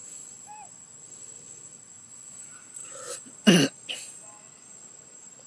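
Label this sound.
cough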